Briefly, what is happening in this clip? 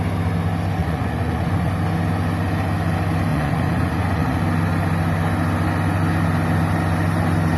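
Small crawler rice combine harvester running as it cuts standing paddy: a steady, continuous engine drone with a strong low hum.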